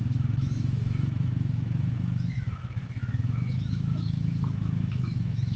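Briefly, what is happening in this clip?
Birds chirping in short scattered calls over a steady low engine drone, with a few soft knocks and one sharp click.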